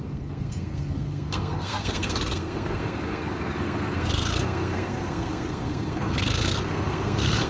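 Swaraj 963 FE tractor's diesel engine starting and running steadily, with several short louder bursts over the rumble. It is starting fine now that the carbon has been cleaned off its starter motor.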